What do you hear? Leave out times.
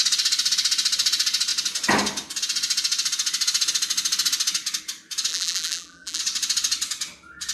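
Eurasian tree sparrow giving its agitated fighting chatter.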